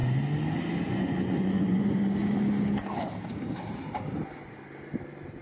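A 4x4's engine revving: the revs climb over about a second, hold high, then ease off about two and a half seconds in.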